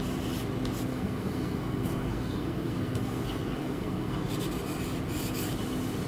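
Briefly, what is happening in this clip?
Pencil drawing on paper: faint scratching strokes of the pencil tip, coming in short irregular runs, over a steady low hum.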